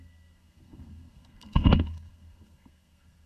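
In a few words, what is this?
handling noise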